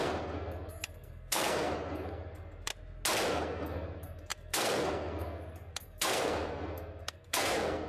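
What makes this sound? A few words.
rifle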